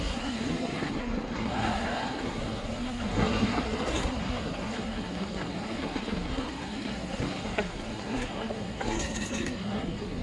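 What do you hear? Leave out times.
Trek Roscoe 8 hardtail mountain bike ridden over a rough dirt trail.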